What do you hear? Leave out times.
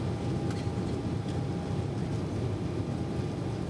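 Cabin noise of an Embraer E190 during takeoff and initial climb: the steady roar of its GE CF34-10E turbofan engines at high thrust, heard through the fuselage beside the wing.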